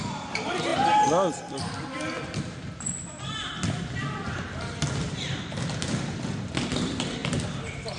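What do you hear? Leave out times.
Basketball game in a gym: a ball bouncing on the hardwood floor, with many short knocks amid players' and spectators' voices and calls, echoing in the large hall.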